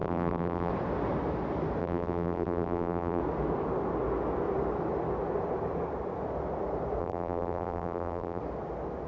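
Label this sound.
train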